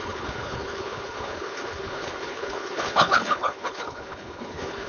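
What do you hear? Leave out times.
Chickens calling.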